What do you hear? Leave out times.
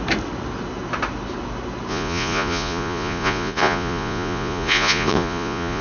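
Chef's knife slicing raw beef on a plastic cutting board: faint, scattered taps of the blade meeting the board.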